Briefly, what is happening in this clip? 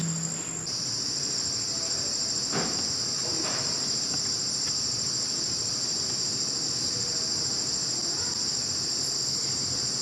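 Steady, high, shrill insect drone from insects such as cicadas or crickets.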